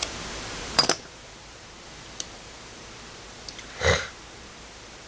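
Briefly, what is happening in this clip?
Small sharp clicks and ticks of a metal screwdriver tip and a thin metal battery clip against the coin cell and plastic case of a Polar FS1 heart rate monitor watch as the clip is worked into place.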